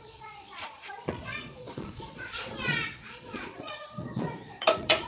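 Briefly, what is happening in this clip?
Children's voices in the background.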